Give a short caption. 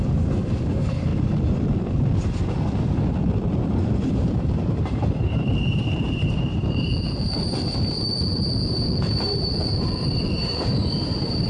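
Passenger coaches of a regional train rolling on the rails, heard from an open coach window: a steady rumble.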